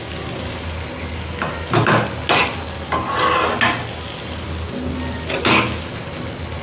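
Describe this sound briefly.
A spatula stirring and scraping ivy gourd sabzi with grated coconut around a non-stick frying pan, in irregular strokes, over a faint steady sizzle of the vegetables cooking.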